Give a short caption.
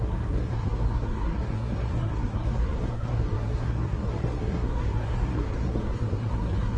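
Steady road and engine noise of a vehicle driving at highway speed, a constant low rumble with a faint even hum on top.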